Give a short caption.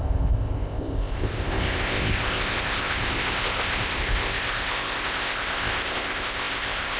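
Stormy seaside ambience.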